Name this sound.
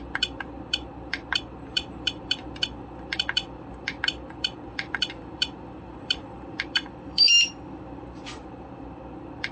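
battery charger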